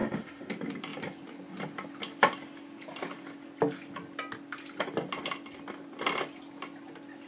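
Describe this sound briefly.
Clear plastic filter housing of a reverse osmosis unit being turned and locked into its cap by hand: irregular plastic clicks, knocks and rubbing.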